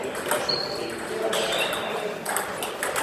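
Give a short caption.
Table tennis rallies: a celluloid-style ball clicking off the players' bats and bouncing on a Stiga table, in quick irregular knocks, with a few short high squeaks in between. People talk in the background throughout.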